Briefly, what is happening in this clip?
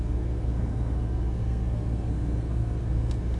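Steady low rumble inside a taxi's cabin: the car's engine and road noise.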